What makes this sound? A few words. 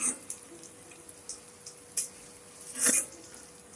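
spoon and pot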